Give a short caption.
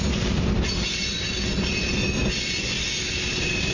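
Freight train rolling past at close range.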